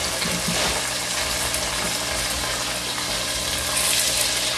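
Oil sizzling steadily in an open pot of popcorn kernels and Skittles heating on the stove. The hiss grows a little brighter about four seconds in.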